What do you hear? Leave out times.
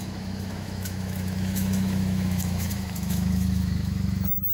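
2008 Jeep Patriot's four-cylinder engine with the muffler deleted, running with a deep, steady exhaust drone that swells as the car comes up close and idles.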